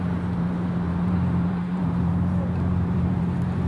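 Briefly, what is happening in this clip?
An engine running steadily: a low droning hum under a rushing noise.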